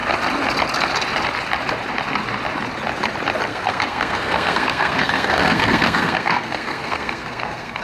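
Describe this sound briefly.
LEGO train rolling along plastic track, heard from a camera riding on the train.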